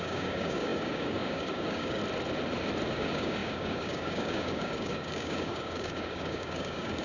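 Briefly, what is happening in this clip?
Motorcycle riding at road speed: a steady engine drone under heavy wind rush on the on-board action camera's microphone.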